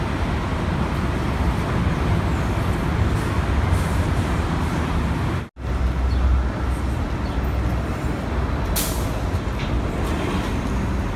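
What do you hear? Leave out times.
City street traffic with MTA transit buses running past, their diesel engines rumbling low under the general road noise.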